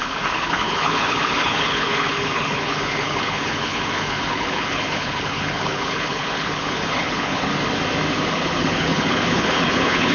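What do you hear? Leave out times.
Concrete mixer truck's diesel engine running steadily as the truck reverses slowly, with a low hum and steady mechanical noise.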